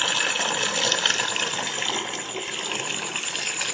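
Thin stream of tap water pouring into a plastic bucket, filling it: a steady splashing rush.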